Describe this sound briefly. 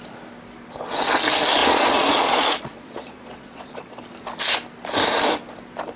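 Cold buckwheat soba noodles slurped into the mouth in about three long, loud, airy pulls, with quieter chewing between them.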